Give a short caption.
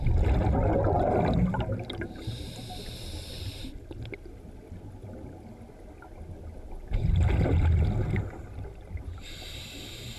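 Scuba diver breathing through a regulator underwater.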